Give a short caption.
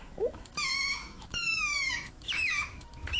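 Recorded animal noises playing back from a funny-animal compilation.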